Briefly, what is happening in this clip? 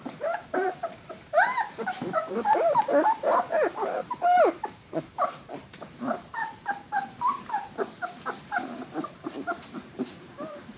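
Alaskan malamute puppies whining and yelping as they wrestle.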